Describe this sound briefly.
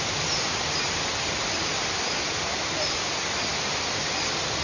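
Steady, even rushing noise of stormy weather, with faint short high chirps now and then.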